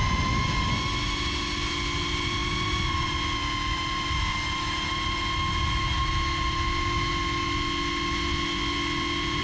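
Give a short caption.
FPV drone's electric motors and propellers whining at a steady pitch, heard from the drone's own onboard camera, over a low rushing noise.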